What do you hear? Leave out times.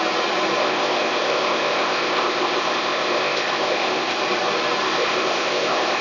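Exhaust fan of a homemade fume hood running steadily: a constant rush of air, a little loud, with a faint steady hum in it.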